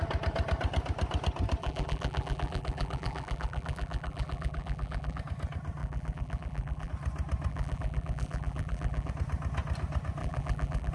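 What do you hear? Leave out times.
Two-wheel walking tractor engine running steadily with a rapid, even chug.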